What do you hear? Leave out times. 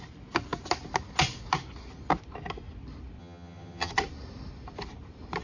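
Sharp plastic clicks and light knocks of a 3D-printed case body being set onto its front bezel and screwed down with a small screwdriver.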